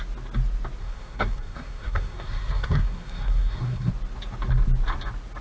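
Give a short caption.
Irregular clicks and clinks of a socket and bolt being handled at the car's floor pan, over a low rumble.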